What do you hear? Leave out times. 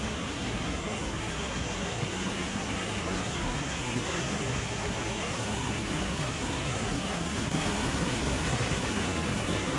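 Stream water rushing over rock cascades into a pool.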